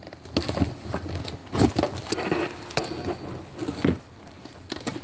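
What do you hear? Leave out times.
Handling noise from a phone and its stand being picked up and resettled: irregular knocks, clicks and rubbing close to the microphone.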